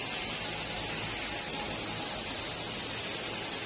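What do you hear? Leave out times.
Steady, loud rushing noise of a ceiling-tile roller coating line running, its conveyor rollers, motors and fans blending into one even roar with a faint low hum underneath.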